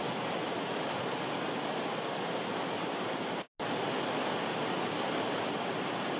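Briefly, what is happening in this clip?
Waterfall: a steady, even rush of falling water.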